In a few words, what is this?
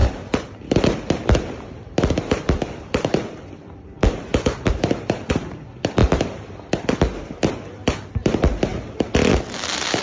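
fireworks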